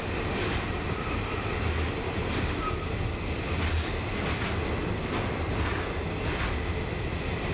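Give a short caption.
Freight train wagons rolling past, with the wheels clicking over rail joints at an uneven rhythm over a steady, loud rumble.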